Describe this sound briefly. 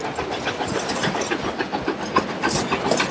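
Narrow-gauge passenger train rolling along the track, heard from an open-sided car.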